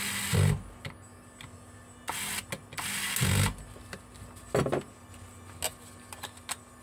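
Small electric precision screwdriver running in three short bursts, driving screws into a mobile phone's plastic housing. A few sharp light clicks follow from the second half on, as the phone is handled.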